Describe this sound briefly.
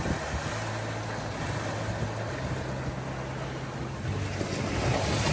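A pickup truck fording a shallow creek: the engine runs low and steady while the tyres push through the water with a rushing, splashing wash.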